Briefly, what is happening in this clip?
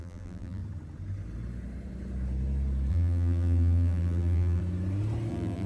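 4x4 off-road vehicle's engine heard from inside the cab, pulling along a rough dirt track.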